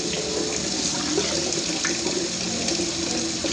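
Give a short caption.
Kitchen tap running into a metal sink bowl as bunches of red grapes are rinsed under it.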